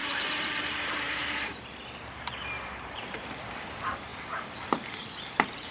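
Yarbo robotic yard machine with its S1 snow-blower module running, a steady motor whir that stops abruptly about one and a half seconds in. A few short sharp sounds follow, the loudest two in the second half.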